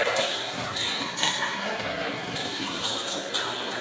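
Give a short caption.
Spectators' chatter echoing around a gymnasium, with scattered short knocks of a volleyball bouncing on the hardwood court between rallies.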